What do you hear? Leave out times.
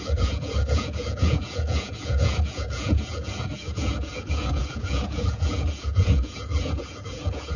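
A sanding sponge rubbed back and forth over a rusty steel grass-shear blade in quick, even strokes.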